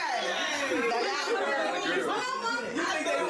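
Several people talking and exclaiming over one another at once, a steady babble of excited voices.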